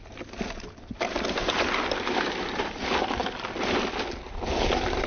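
Ice crunching and rattling in a boat's cooler as hands dig a fish down into it, a dense crackle that starts about half a second in.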